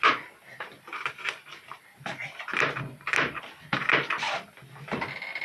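Kitchen knife chopping garlic cloves on a plastic cutting board: a dozen or so uneven knocks of the blade on the board, the sharpest two about two and a half seconds in.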